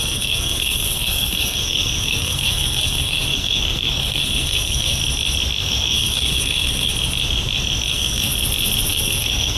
Soundscapes > Nature
Lake Sounds at Night - Rain at End